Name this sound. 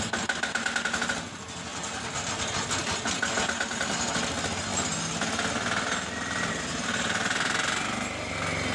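engine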